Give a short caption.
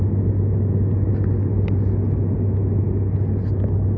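Steady turboprop drone inside the cabin of an ATR 72 in flight: its Pratt & Whitney PW127 engines and propellers running, with a strong low hum under the cabin noise.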